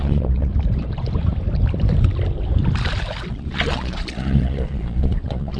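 Wind buffeting the microphone, with scattered sharp knocks and two short splashy bursts about three and four seconds in, as a small flathead is swung out of the water and onto the boat's deck.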